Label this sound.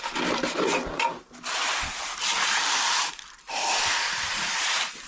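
trowel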